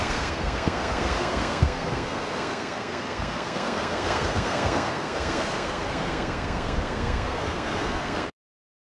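Sea waves washing on a shore: a steady rushing that slowly swells and eases, cutting off abruptly near the end.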